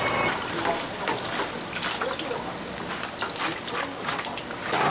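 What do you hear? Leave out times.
Food stall kitchen sounds: scattered clinks and knocks of utensils and dishes over trickling, pouring liquid.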